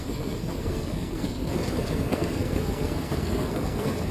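Open-air passenger car of the Skunk Train rolling along the track, heard from on board: a steady rumble of wheels on the rails with faint scattered clicks.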